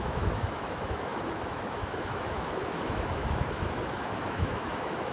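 Ocean surf washing steadily onto a beach, with wind buffeting the microphone in low, uneven rumbles.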